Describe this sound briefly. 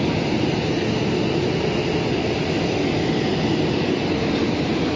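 Monofilament drawing roller machine running, its rows of chrome rollers turning as they draw plastic filaments, making a steady, even machine noise with a faint hum.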